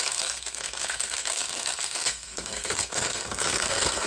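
Plastic packaging from a diamond-painting kit crinkling and rustling in irregular crackles as it is handled.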